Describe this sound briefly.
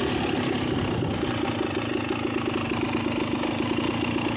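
Dirt bike engine running under the rider, its note rising and falling as the throttle is opened and closed on a trail.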